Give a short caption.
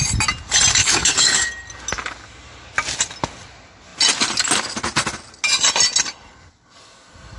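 Shards of broken ceramic crockery and glass clinking, scraping and clattering as they are moved about by hand in a dumpster, in irregular bursts with short pauses.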